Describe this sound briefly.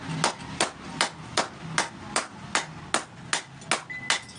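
Hand hammer striking red-hot rebar on a steel post anvil, forging a blacksmith's tong piece.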